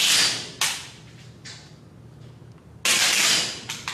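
Several air rifles firing one after another, shots not in unison: a pair right at the start, a smaller one about a second in, and a louder one about three seconds in, each report ringing out briefly in the hall, with two lighter cracks near the end.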